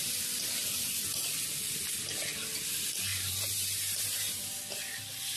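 Boiled eggs and potato pieces frying in masala in a kadhai, sizzling steadily while a spoon stirs them and scrapes against the pan with many small clicks.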